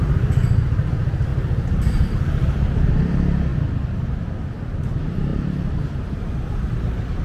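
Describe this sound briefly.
Busy street ambience: a steady rumble of passing road traffic.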